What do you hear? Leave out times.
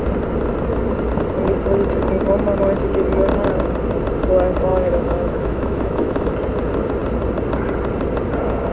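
Steady low road and engine noise inside a car, with faint, muffled voices of a conversation beneath it.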